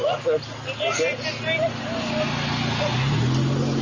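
A motor vehicle's engine running close by, growing louder through the second half and stepping up in pitch about three seconds in, under voices.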